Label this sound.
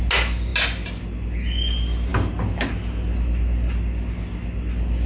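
ladle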